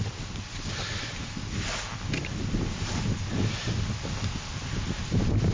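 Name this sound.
shotgun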